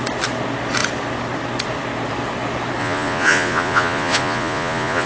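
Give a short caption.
Small, scattered clicks and ticks of a screwdriver working a screw into a plastic plug housing and of the plug being handled.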